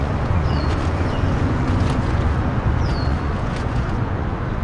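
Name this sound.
bird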